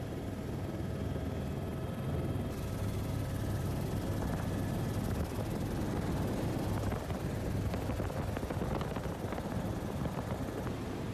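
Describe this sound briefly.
Helicopter engine and rotor running, heard from inside the cabin.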